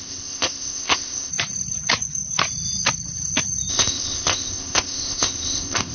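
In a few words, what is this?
hoe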